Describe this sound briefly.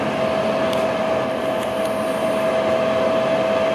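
Road-rail shunting vehicle running steadily as it moves a multi-car Class 803 electric train slowly through a depot yard.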